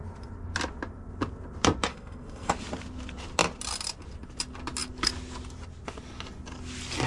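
Irregular metal clicks and clinks of a socket ratchet and loose bolts being worked by hand, a few every second, over a steady low hum.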